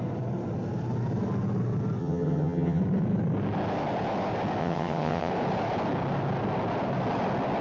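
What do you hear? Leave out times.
Film soundtrack of a test rocket launching.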